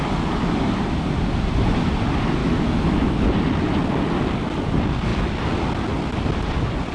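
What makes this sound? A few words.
ocean waves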